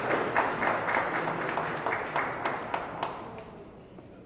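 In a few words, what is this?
crowd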